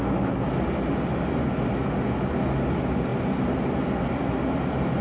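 A car ferry's engines and machinery give a steady low rumble with a constant low hum, heard aboard while the ship moves through the water.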